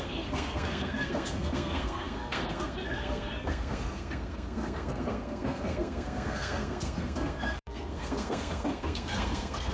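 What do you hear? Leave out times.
Cabin running noise of a JR West 113 series electric train pulling out of a station: a steady rumble with scattered wheel clicks and knocks.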